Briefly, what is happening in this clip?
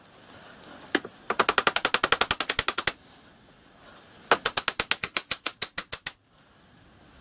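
A 1/2" x 32 thread being cut by hand with a tap in a cast iron cylinder block.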